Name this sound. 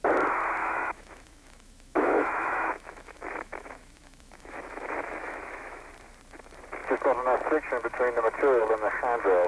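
radio voices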